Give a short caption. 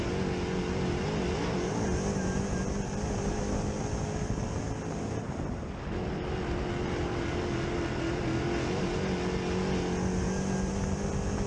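A dirt Late Model's sealed GM 604 crate small-block V8 running at racing speed, heard from inside the car.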